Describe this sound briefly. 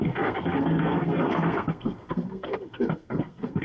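Quick, irregular footfalls of two runners on TrueForm Trainer curved, non-motorized treadmills, faint over a video call.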